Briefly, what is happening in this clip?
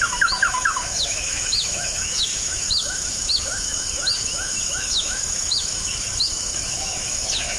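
Steady rain falling, with a steady high insect drone.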